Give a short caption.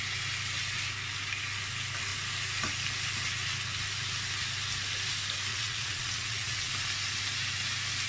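Chicken, onion, mushrooms and garlic sizzling steadily in oil in a non-stick frying pan.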